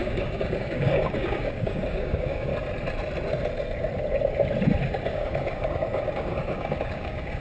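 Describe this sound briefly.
Muffled underwater water noise heard through a GoPro Hero 2's waterproof housing: a steady wash with scattered short knocks.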